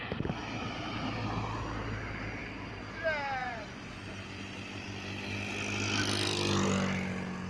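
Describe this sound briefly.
Brushless electric motors and propellers of radio-controlled Pitts biplanes whining as they fly aerobatics, their pitch swinging up and down with throttle and passes.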